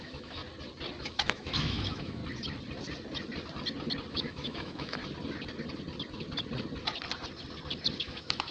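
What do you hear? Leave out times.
Green PPR plastic pipe and fitting being pressed onto and worked against the heating dies of a socket-fusion pipe welder: small clicks and handling noise.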